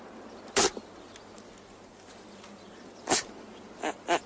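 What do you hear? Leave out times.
Great bustard calling.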